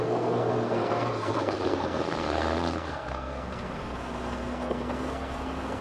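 Diesel engine of a 6x6 Mercedes-Benz trial truck pulling hard under load, with heavy black exhaust smoke. About three seconds in it drops to a lower, slightly quieter running as the truck crawls over rough ground.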